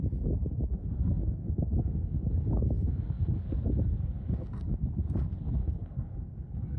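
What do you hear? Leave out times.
Wind buffeting the microphone with an uneven low rumble, over scattered footsteps and small crunches on gravel and dirt and a few light clicks. No gunshot is heard.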